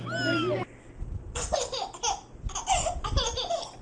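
A kitten mewing several times in quick succession, each cry sliding down in pitch. About half a second in, it gives way to a baby laughing in a run of short laughs.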